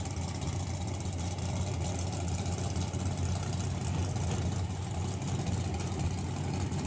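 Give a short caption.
Drag-racing pickup truck's engine idling with a steady low rumble at the starting line.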